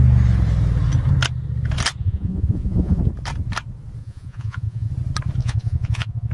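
Shotgun being handled and reloaded: a series of sharp metallic clicks and knocks from the action and shells, about ten in all, over a low steady hum.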